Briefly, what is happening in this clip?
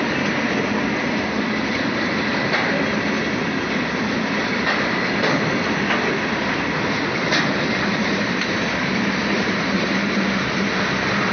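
Freight cars rolling past at close range: the steady rolling noise of steel wheels on rail, even throughout, with no locomotive passing.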